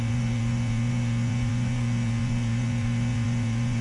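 WaterFurnace geothermal heat pump running in heating mode while being charged with R-427A, giving a steady low hum.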